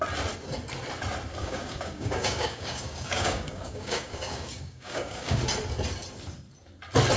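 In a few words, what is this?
shovel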